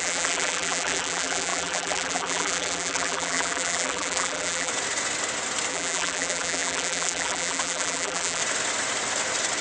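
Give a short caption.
A small engine running steadily with a fast, even low chugging, under a steady high hiss.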